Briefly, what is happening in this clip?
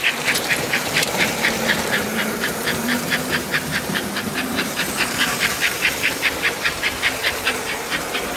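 American Flyer S-gauge Northern steam locomotive model running on its track, with a rapid, even chuffing hiss over the motor and wheels.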